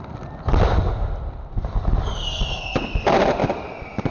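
Fireworks display: aerial shells bursting, with a loud deep bang under a second in and another a little past three seconds. A high whistle falls slowly in pitch from about two seconds in, and sharp cracks come near the end.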